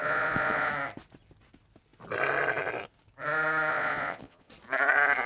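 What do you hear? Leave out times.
Sheep bleating: a series of separate long, wavering bleats, with a few short thumps among the later ones.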